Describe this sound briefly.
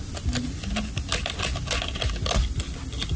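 Irregular small metallic clicks and taps of a precision screwdriver working out the battery screws in a laptop's plastic chassis.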